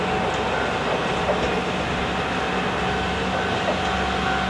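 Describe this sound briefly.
Kishu Railway KiHa 603 diesel railcar running.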